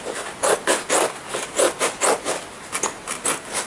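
Scissors snipping through paper in a run of short, faint cuts, about two or three a second.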